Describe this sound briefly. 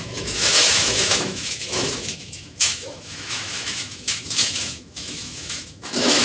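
Dry twigs and sticks rustling, cracking and snapping as they are broken and fed into a wood fire in a mud stove to raise the flame.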